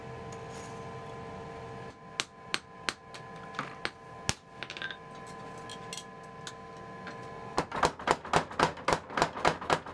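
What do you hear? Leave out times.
Hammer blows on a steel kanna (Japanese plane) blade at the anvil.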